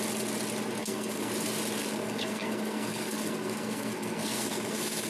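Steady low hum of room tone with faint rustles and a few light clicks.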